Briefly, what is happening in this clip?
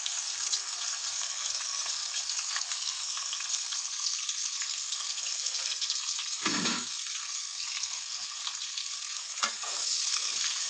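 Sliced onions sizzling in hot ghee in a metal pot, a steady hiss.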